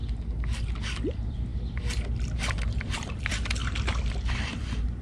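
Water lapping and sloshing against a plastic fishing kayak's hull over a steady low rumble, with a run of light clicks through the middle.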